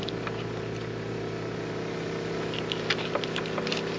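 Steady drone of a motorboat engine running, with light clicks and scrapes of a knife working on a fish fillet in the second half.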